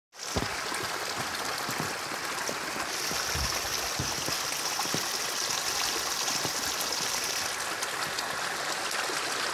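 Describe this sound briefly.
Muddy rainwater runoff rushing steadily along a dirt channel in a heavy downpour.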